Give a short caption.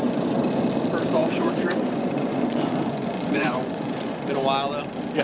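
Steady rumble of a sportfishing boat's engines under way, with wind and water noise on deck.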